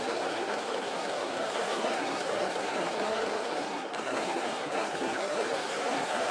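Packed football stadium crowd cheering, one steady, unbroken wall of noise.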